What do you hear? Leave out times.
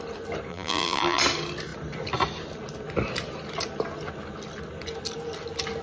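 Eating with bare hands: fingers picking at rice and vegetables on a plate, making scattered small clicks and soft mouth sounds.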